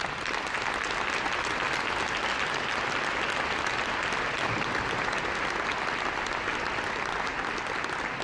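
An audience applauding steadily for about nine seconds, then cutting off suddenly near the end.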